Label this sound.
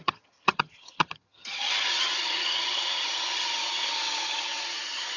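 cordless drill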